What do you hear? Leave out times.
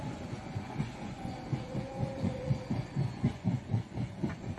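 JCB 3DX backhoe loader's four-cylinder diesel working under load, with a rapid low knocking beat and a pitch that rises and falls as the hydraulics lift the loaded front bucket.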